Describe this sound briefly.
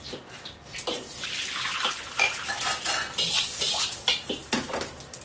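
Metal ladle clanking and scraping in a carbon-steel wok over a steady hissing gas wok burner while the wok is heated and oiled.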